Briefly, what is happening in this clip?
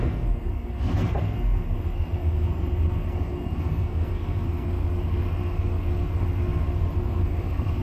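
Carbureted racing engine on an engine dynamometer making a wide-open-throttle pull, its pitch rising steadily as it climbs under load from about 3,300 to about 6,600 rpm.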